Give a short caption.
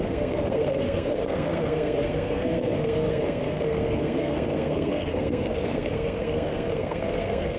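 Segway personal transporter's electric drive motors whining as it rides along, the pitch wavering up and down with speed, over a steady low rumble.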